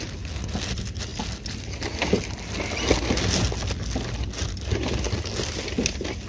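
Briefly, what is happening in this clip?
Plastic bag crinkling and rustling in irregular handling noises as hands pull bulbs and strands from a split jackfruit lying on it, over a steady low hum.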